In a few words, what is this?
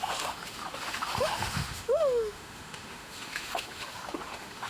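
water splashing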